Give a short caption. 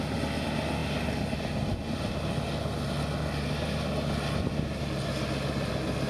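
Komatsu crawler dozer's diesel engine running steadily under load as it pushes ash and burnt debris.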